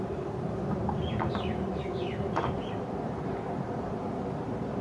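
Plastic spatula clicking and scraping against a nonstick frying pan while thick potato dough is stirred and pressed, a few sharp taps. A small bird chirps several short falling notes in the background about a second in.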